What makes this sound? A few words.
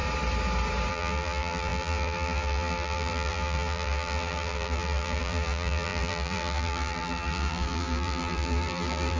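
diesel heater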